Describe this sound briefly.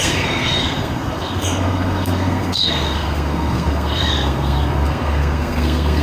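Birds chirping: short, separate high chirps at irregular intervals, over a low steady hum.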